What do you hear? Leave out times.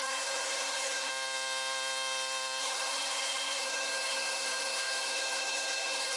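Water from a garden hose running through a lawn mower deck's washout port.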